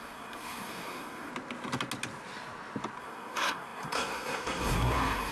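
A few sharp clicks of controls in the car, then about five seconds in the MINI Hatch's 1.6-litre four-cylinder engine is started with the push button: a low rumble swells as it catches and settles to a steady idle.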